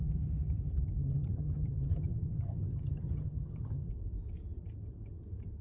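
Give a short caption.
Car driving, heard from inside the cabin.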